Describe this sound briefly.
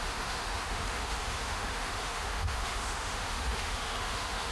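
Heavy rain falling steadily on a van's roof and windows, a continuous even hiss over a deep steady rumble.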